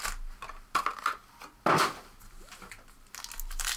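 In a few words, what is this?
card pack wrapper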